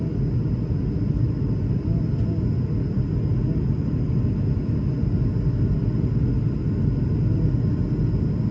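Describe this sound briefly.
Airbus A220-300's Pratt & Whitney PW1500G geared turbofans and the rushing air, heard inside the cabin during the climb after takeoff: a steady low roar with a faint high whine over it.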